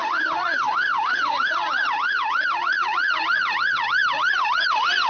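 Ambulance siren sounding a fast yelp, its pitch sweeping up and down about four times a second, loud and unbroken.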